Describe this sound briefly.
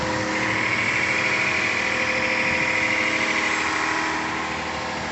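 Landa VNG4-3000C/LP pressure washer running with a steady hum from its 460-volt electric pump motor under a broad hiss from the spray wand in use.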